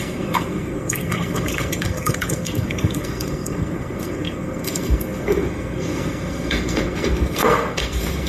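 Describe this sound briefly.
Kitchen dishes and utensils clinking, tapping and knocking at irregular intervals over a faint steady hum.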